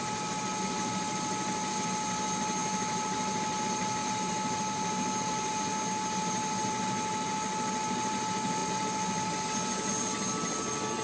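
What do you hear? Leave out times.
Helicopter in flight, heard from inside the cabin: a steady high engine whine over a constant rush of rotor and wind noise.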